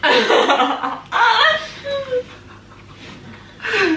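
People laughing, in two bursts in the first two seconds.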